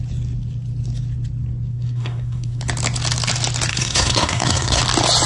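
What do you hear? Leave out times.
Foil trading-card pack wrapper being torn open and crinkled by hand.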